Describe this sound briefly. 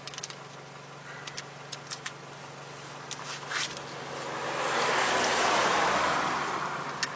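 Metal clinks and clicks of a socket, extension and long torque wrench being fitted onto a truck's front brake caliper bolt, over a steady low hum.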